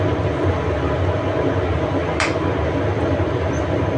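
A slotted spatula stirring patties in thick mushroom gravy in a pan, over a steady low hum, with one sharp click about two and a half seconds in as the spatula knocks the pan.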